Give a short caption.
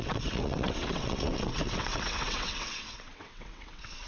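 Mountain bike riding a dirt trail: wind rushing over the camera microphone, tyre noise, and the bike's frame and parts rattling over bumps.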